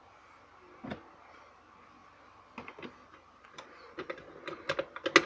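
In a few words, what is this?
refrigerator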